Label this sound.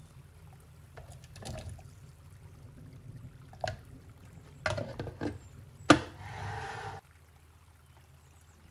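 pouring liquid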